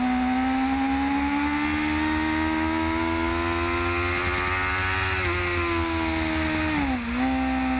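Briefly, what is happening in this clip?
A 2006 Kawasaki ZX-6R 636's inline-four engine at high revs on track, its pitch climbing and falling through the corners.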